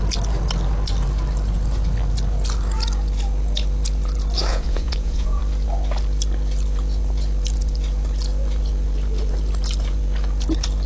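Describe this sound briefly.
Close-up eating sounds of a rice meal eaten by hand: steady chewing and biting with sharp, wet mouth clicks scattered throughout, over a steady low hum.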